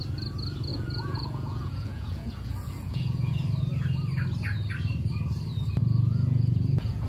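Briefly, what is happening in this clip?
Several small birds chirping and calling.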